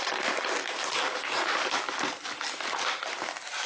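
Cat food bag crinkling as it is cut open across the top with scissors: a dense, irregular run of crackles and rustles.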